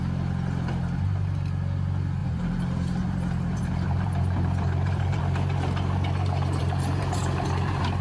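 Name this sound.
diesel engine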